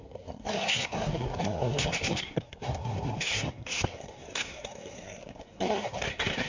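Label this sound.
demolition work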